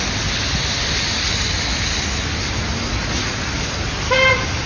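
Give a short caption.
City street traffic: a steady low rumble of passing cars and buses.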